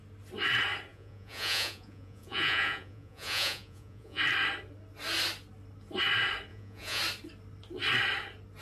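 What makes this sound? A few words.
breathing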